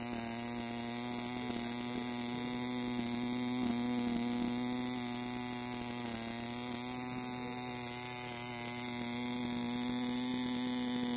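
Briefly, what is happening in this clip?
A 0.15 cc Allbon Bambi model diesel engine, a tiny two-stroke, running steadily at high speed and turning a small nylon propeller.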